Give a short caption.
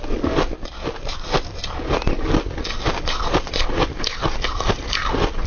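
Matcha-dusted ice being bitten and crunched between the teeth, with chewing: a dense run of crisp cracks that barely lets up.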